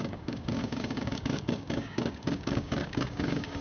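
Genoa sheet winch being ground, its ratchet clicking in quick, irregular runs as the sheet is tensioned and the genoa car slides back along its track. A steady low hum runs beneath.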